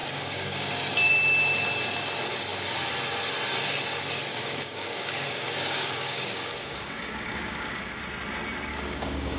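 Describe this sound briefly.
Drill press motor running steadily while its bit bores into a black pakkawood knife-handle block.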